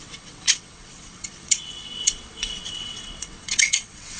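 Plastic clicks and snaps from a TV set-top box remote's casing being pried open and its shell halves, rubber keypad and circuit board handled. Single clicks about a second apart, then a quick double snap near the end, the loudest.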